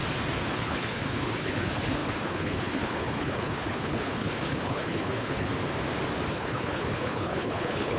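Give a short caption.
Large ocean waves breaking in heavy surf, a steady rushing wash of whitewater that swells louder a few times as waves break.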